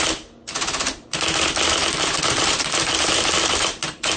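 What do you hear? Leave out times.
1980 IBM Selectric III electric typewriter typing in fast runs.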